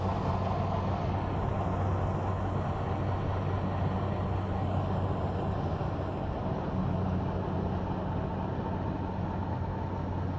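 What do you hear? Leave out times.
Kubota crawler combine harvester running while harvesting rice: a steady diesel engine drone with the whir of its working machinery.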